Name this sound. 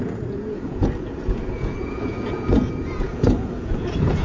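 bobsled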